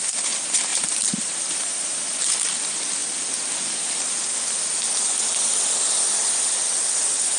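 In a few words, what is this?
irrigation spray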